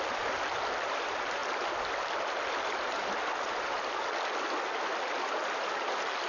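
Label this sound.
stream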